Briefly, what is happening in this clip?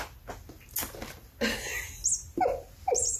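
Light rustling and handling noises.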